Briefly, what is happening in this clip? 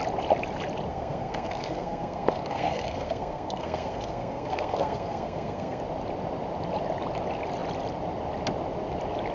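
Canoe paddle strokes in calm river water.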